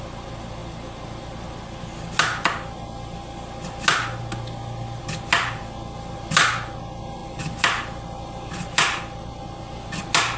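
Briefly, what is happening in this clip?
Kitchen knife slicing through a cucumber onto a plastic cutting board.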